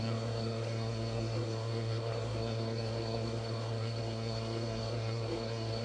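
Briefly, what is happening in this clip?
Vacuum cleaner motor running steadily, a deep hum under a high whine.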